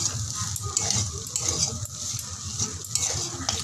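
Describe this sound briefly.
Metal spatula stirring and scraping fusilli pasta with fried egg around a metal kadai on the stove, in a run of quick scrapes and clinks.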